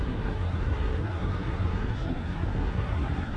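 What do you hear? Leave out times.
Loud, steady wind rumble buffeting the microphone, the rush of air while riding a folding bike.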